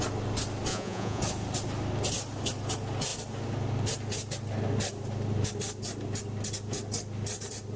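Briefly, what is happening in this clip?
Dried-apricot sorting machine running.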